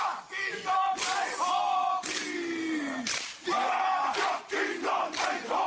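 A group of men performing a Māori haka: loud chanting and shouting in unison, in short phrases.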